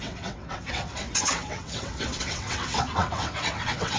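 An XL bully puppy and a French bulldog panting as they play, with scattered faint scuffs and one sharp click about one and a half seconds in.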